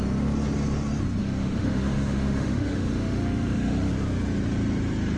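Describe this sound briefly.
Kawasaki KVF 750 Brute Force ATV's V-twin engine running under throttle while riding.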